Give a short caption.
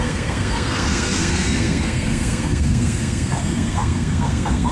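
Virgin Trains Class 390 Pendolino electric train running past close by.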